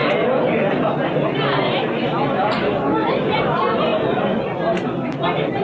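Crowd of spectators chattering, many voices overlapping, with a few brief sharp clicks.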